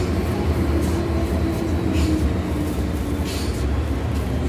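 MTR M-Train (Kwun Tong Line) heard from inside the car as it slows along a station platform: a steady rumble of wheels on track under a faint whine from the traction motors that slowly falls in pitch as the train brakes.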